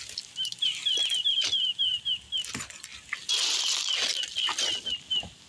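Pandan leaves deep-frying in a pan of oil over a wood fire, sizzling and crackling. A louder burst of sizzle comes at the start and again about three and a half seconds in, against quick, high chirping, several chirps a second.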